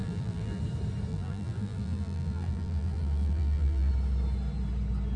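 Steady low rumble inside the cabin of an MD-88 airliner taxiing, its rear-mounted Pratt & Whitney JT8D turbofans running at low power.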